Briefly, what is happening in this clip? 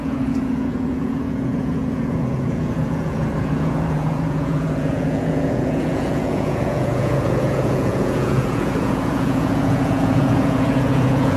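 Engine-driven ice crusher and bucket conveyor running steadily, loading crushed ice for fishing boats, with a low engine drone and throb.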